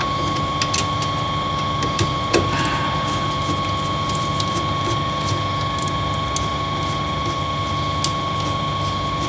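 A screwdriver working the terminal screws of a magnetic contactor, giving a handful of small clicks and taps, the loudest about two and a half seconds in, over a steady hum with a thin high tone.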